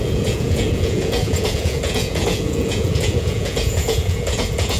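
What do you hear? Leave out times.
WDP4D diesel-electric locomotive, with its EMD 16-cylinder two-stroke engine, passing close under acceleration.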